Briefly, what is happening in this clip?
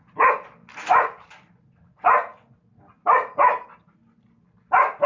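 A dog barking repeatedly: short barks, often two or three in quick succession.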